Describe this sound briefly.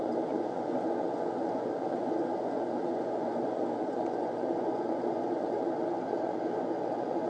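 Steady machine whir with a low hum of several held tones, unchanging in level.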